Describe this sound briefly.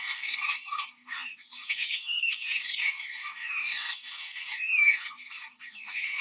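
Gulls calling.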